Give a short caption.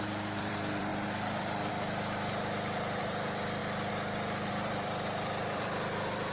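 Honda HRX217 walk-behind lawn mower's engine running steadily while it cuts grass, holding an even pitch without bogging down.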